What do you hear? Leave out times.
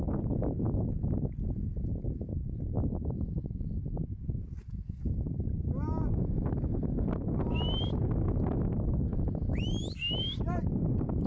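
Wind buffeting the microphone with a steady low rumble and rustle.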